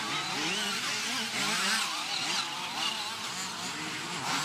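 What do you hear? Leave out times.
Several nitro RC off-road buggies' small glow engines revving up and down as the cars race and corner together, their high, buzzing whines overlapping and rising and falling constantly.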